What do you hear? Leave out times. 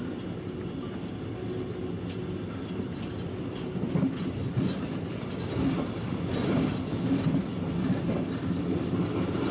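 Autozug car-transport train running on the rails: a steady rumble with a busy clatter of irregular knocks.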